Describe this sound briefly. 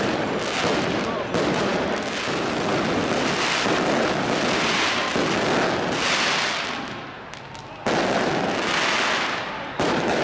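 Fireworks display: a rapid, continuous string of bangs and crackles.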